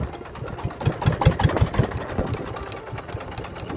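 Small boat engine running at low revs with an even thudding, about six or seven beats a second.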